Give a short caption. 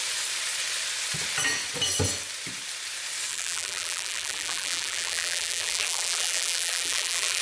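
Pork and blanched Napa cabbage sizzling and being stir-fried in a hot cast iron wok, a steady loud hiss.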